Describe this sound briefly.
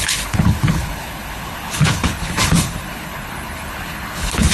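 Shiba Inu moving and hopping about on a hard floor: irregular clusters of sharp taps and low thumps in a small room.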